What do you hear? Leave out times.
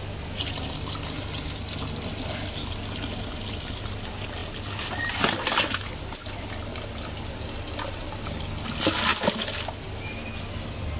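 Cooked beef trotters and their broth poured from one aluminium pot into another pot of spiced broth.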